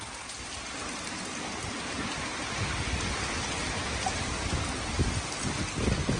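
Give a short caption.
Heavy hurricane rain falling steadily.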